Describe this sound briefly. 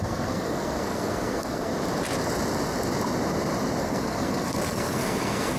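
Hurricane-force wind and driving rain.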